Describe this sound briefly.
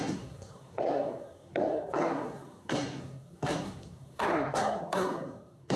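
Cup-rhythm percussion: plastic cups struck and tapped on a tabletop in a steady pattern of sharp hits, each ringing briefly, with occasional quick doubles.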